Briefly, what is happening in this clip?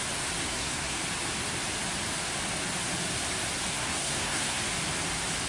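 Heavy rain falling, a dense, even hiss that holds steady throughout.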